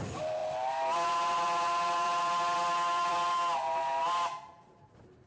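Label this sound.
steam whistle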